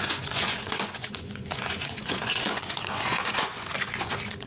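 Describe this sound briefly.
Stiff clear plastic packaging and a cardboard box being handled: irregular crinkling and crackling as the plastic package is slid out of the box and picked at with the fingers.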